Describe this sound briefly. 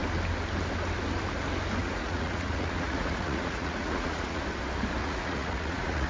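Steady rushing of a small river pouring over a low weir.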